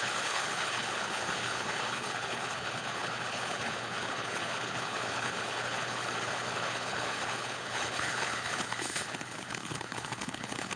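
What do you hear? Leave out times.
TNT 'Go Beyond' ground fountain firework spraying sparks with a loud, steady hiss and a few crackles.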